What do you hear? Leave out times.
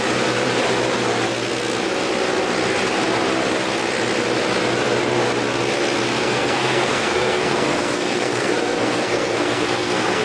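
Several motorcycle engines running steadily at high revs as the bikes circle the vertical plank wall of a wall-of-death drum.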